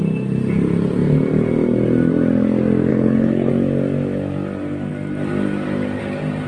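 A motorcycle engine running close by, loudest in the middle as its pitch rises and then eases back down.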